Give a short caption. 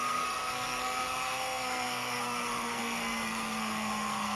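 Motorcycle engine running hard at high revs, recorded on board with heavy wind rush over the microphone.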